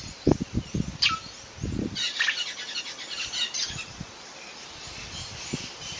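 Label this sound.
animal calls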